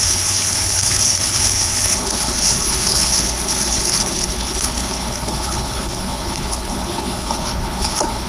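Eggs sizzling in a cast iron skillet over a brick rocket stove: a steady high hiss with a few sharp pops.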